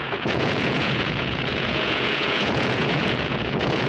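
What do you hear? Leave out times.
Huge explosion on an old film soundtrack: a continuous heavy rumble.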